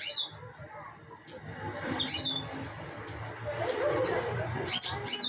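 Common linnet calling with short, high chirps that sweep downward, given in quick pairs and threes.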